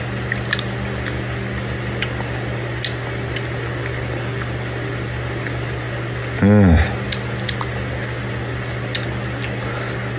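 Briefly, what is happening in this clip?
A man tasting caviar from a small spoon: faint scattered clicks and mouth sounds over a steady low hum.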